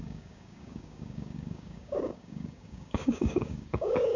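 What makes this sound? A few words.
cat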